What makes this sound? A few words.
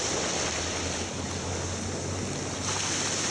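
ocean waves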